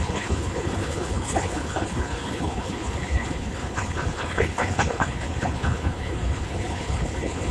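Freight train of tank cars and coal cars rolling past, a steady rumble of steel wheels on rail with a run of sharp clicks and clanks about four to five seconds in.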